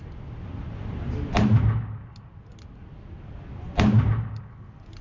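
Two shots from a Smith & Wesson Model 19 Carry Comp .357 Magnum revolver, fired single action, about two and a half seconds apart. Each shot rings briefly in the small range booth, and a few light clicks fall between them.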